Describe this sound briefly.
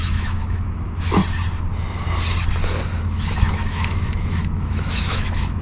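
Fishing reel being cranked, its gears whirring and clicking in repeated turns as a hooked striped bass is reeled in.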